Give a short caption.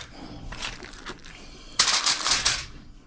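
Plastic cling wrap being peeled off a meat tray, crinkling in several separate bursts.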